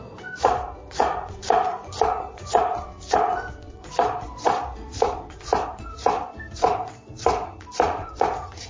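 Chef's knife slicing radicchio into julienne on a wooden cutting board: the blade knocks on the board in a steady rhythm of about two cuts a second, starting about half a second in.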